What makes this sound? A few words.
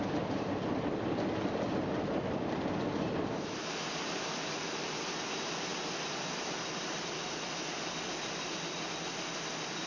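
textile machinery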